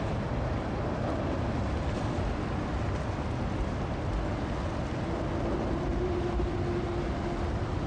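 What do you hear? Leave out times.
Steady rush of wind and waves at sea.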